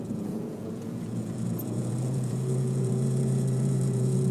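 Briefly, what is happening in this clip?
Engine and tyre noise inside the cabin of a Honda Civic 1.8 i-VTEC under way.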